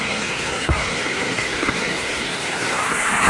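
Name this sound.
creek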